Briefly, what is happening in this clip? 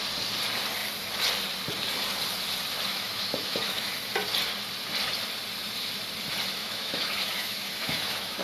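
Onion-tomato masala sizzling in an aluminium pot as boiled potatoes are stirred through it with a wooden spatula. Over the steady sizzle come scattered sharp knocks and scrapes from the stirring.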